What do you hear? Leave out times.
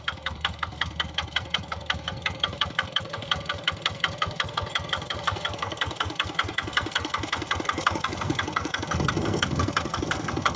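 Kubota RD 65 DI-1S single-cylinder diesel engine of a Quick Impala hand tractor running under load while plowing a muddy rice paddy, with a rapid, even pulse of firing strokes.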